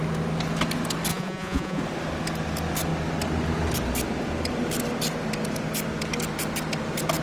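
Hand ratchet wrench clicking in short irregular runs as timing-cover bolts are turned, with light metal tool clinks, over a steady low hum.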